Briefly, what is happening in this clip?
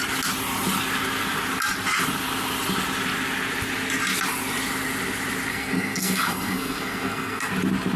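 A spatula scraping and knocking against a black iron karai (wok) as cubed squash is stirred in hot spiced oil, about a dozen uneven strokes over a steady low sizzle of frying.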